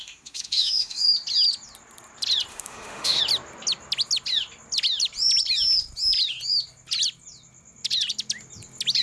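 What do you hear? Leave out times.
Bar-winged prinia (ciblek) singing hard: fast, loud runs of sharp chirping notes in quick phrases with short breaks between them.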